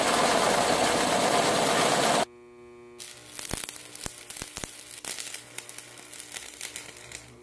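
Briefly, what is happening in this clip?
Electric arc welding on square steel tube.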